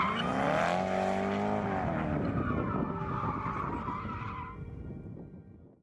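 Koenigsegg supercar's V8 engine being driven hard, its note rising about half a second in and falling away after two seconds, with tyres squealing on tarmac. The sound fades out near the end.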